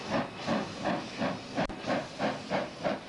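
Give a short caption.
Cockerill steam locomotive pulling away with its train.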